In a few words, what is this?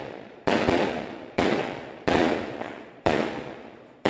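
fireworks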